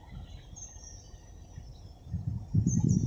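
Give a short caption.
ALCO WDG-3A diesel locomotive approaching under power with a freight train.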